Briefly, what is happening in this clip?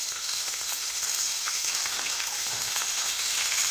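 Mackerel pieces and garlic frying in hot oil in a nonstick pan: a steady sizzle.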